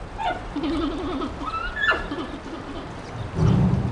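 Giant panda calling in the breeding season: a quavering bleat, then a few short chirps, and a lower, louder bleat near the end.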